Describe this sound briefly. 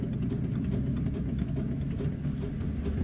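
A 7¼-inch gauge miniature steam locomotive running along its track, heard from the footplate: a loud, steady rumble of the engine working and the wheels on the rails.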